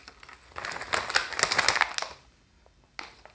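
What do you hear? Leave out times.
Cheetos being crushed in gloved hands and pressed against the steel pan of an ice cream roll machine.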